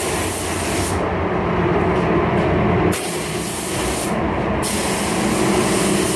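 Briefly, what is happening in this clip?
Gravity-feed paint spray gun hissing steadily as it lays single-stage yellow paint onto a car body. The high part of the hiss cuts out briefly a few times.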